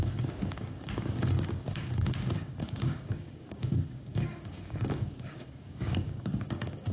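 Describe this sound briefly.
Handling noise from plastic toys being moved by hand close to the microphone: scattered light clicks and knocks with soft rustling of a sleeve between them.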